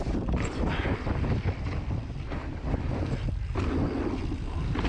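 Wind buffeting the microphone of a bike-mounted camera as a mountain bike rolls fast downhill, with tyres rumbling over a dirt trail and then over wooden boardwalk planks, and the bike rattling.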